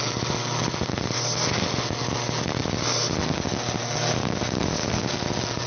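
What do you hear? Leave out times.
Europa Hilt EH4300 (TB43-type) two-stroke brush cutter running at high revs, its pitch wavering up and down as the 2.4 mm nylon-line trimmer head whips through thick grass, with a steady hiss from the line.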